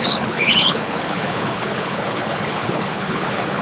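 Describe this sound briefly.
Mountain stream running over rocks, a steady rush of water.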